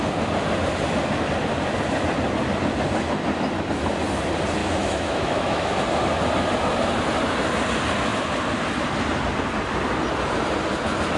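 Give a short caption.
Freight train cars rolling past, a steady loud rumble with the wheels clicking over the rail joints.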